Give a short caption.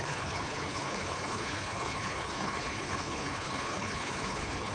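Steady mechanical rumble and hum of vehicle and rail machinery.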